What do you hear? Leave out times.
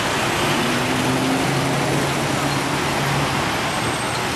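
Busy city-street traffic: cars and taxis driving past in a steady wash of road noise.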